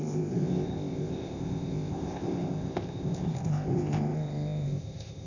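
A low, steady engine hum that dies away about five seconds in, with a few light clicks about three and a half seconds in.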